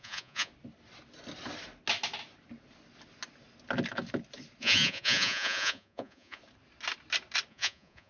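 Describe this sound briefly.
Short, irregular bursts of a power driver backing out bolts, mixed with sharp metallic clicks and clanks.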